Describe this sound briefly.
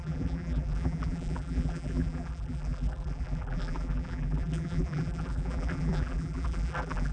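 Wind rushing over the microphone with mountain bike tyres rumbling and rattling over a dirt and gravel trail at speed.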